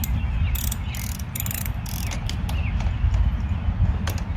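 Socket ratchet clicking as a bolt is tightened: several short runs of clicks in the first couple of seconds, a pause, then a few more clicks near the end.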